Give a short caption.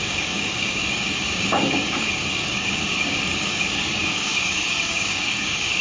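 Sawmill band saw running steadily as a worker feeds wood through it to rip it into planks: a continuous loud machine noise with a high whine that doesn't let up.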